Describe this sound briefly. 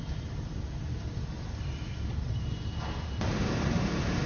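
Car cabin noise while driving: a steady low rumble of engine and road.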